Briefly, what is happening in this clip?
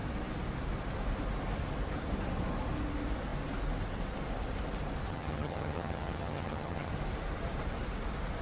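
Steady rain falling, an even hiss with scattered sharper drop ticks through it.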